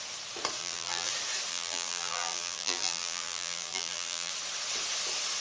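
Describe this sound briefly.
Chopped onions with ginger and garlic sizzling in hot oil, stirred so that the utensil scrapes and knocks against the pan now and then.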